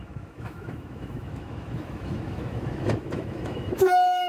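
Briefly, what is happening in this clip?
Heritage diesel locomotive approaching, its sound growing louder.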